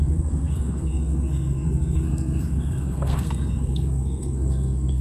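Water splashing and dripping as a fishing net is hauled out of the water, with a brief splash about two and a half seconds in, over a steady low hum.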